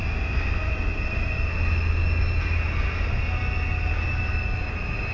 Spreepark, Plänterwald, Berlin, Germany - winds, turning wheel
high fence, standing still, strong winds through tree crowns and colossus red wheel
Sonopoetic paths Berlin